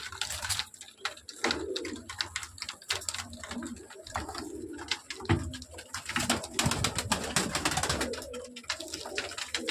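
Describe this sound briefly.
A flock of domestic pigeons cooing continually, many birds overlapping, with frequent short clicks and scuffles among them.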